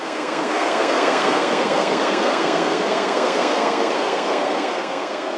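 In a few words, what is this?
wind and water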